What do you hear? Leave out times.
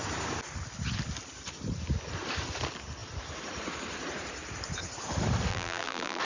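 Small open motorboat on the water.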